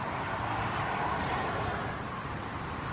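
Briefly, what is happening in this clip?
Road traffic.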